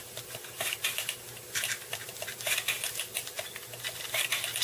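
Low-temperature hot glue gun clicking faintly and irregularly, a few clicks a second, as its trigger is squeezed to feed a bead of glue into a seam in foam.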